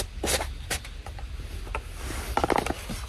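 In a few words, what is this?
bait cup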